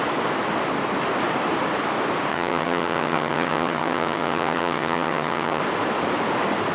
金崙溪, Liqiu, Jinfeng Township - In the river bed
stream sound, In the river bed
Zoom H2n MS+XY
Taitung County, Jinfeng Township, 金崙林道, 1 April 2018